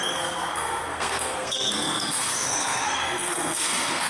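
Table tennis play in a sports hall: ping-pong balls clicking off tables and bats, with short high ringing pings over the hall's steady background noise.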